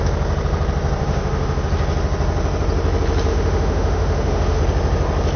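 An engine idling steadily: an even, low hum that holds at one level throughout.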